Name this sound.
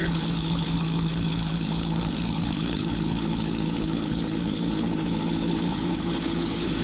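race car engine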